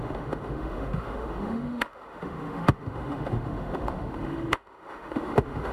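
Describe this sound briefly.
Rifle gunfire picked up by a podium microphone and slowed to quarter speed.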